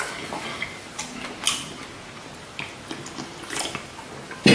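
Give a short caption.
Chewing and small clicks of eating.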